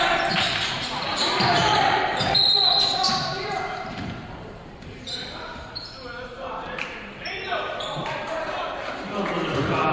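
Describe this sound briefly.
Basketball dribbled on a wooden gym court, with players' and spectators' voices echoing in the hall.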